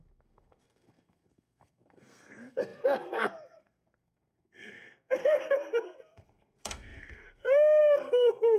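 A man laughing in bursts after a couple of quiet seconds. The laughter builds into loud, high-pitched, drawn-out shrieks near the end. A sharp click comes about six and a half seconds in.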